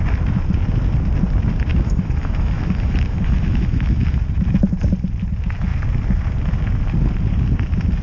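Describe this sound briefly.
Trek Roscoe 6 hardtail mountain bike riding downhill on a dirt trail: steady wind buffeting the microphone over tyre rumble on the ground, with a few scattered clicks and rattles from the bike.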